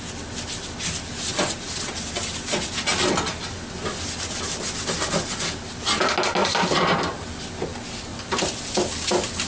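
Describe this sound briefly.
A gloved hand rubbing paste wax onto a hand saw's steel blade: steady rubbing and light scraping over the metal.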